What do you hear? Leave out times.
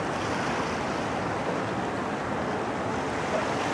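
Outdoor wind and water noise.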